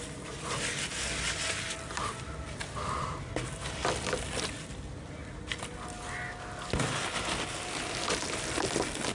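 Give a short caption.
Handmade sand-and-cement balls being crumbled by hand into a plastic tub of water: gritty crumbling and pouring, with splashes and several sharp cracks as lumps break.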